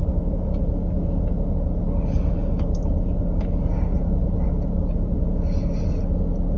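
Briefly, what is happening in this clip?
Steady low rumble and hum of a parked car running, heard from inside the cabin, with a few faint clicks and soft rustles.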